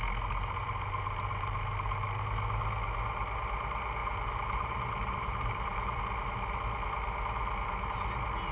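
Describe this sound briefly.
Rockwell Commander 114's six-cylinder Lycoming IO-540 engine and propeller running at idle during the landing rollout, heard as a steady drone inside the cockpit.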